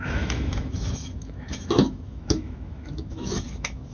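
Plastic joints of a toy vehicle's legs clicking as they are bent and repositioned by hand: a few scattered sharp clicks over faint handling noise.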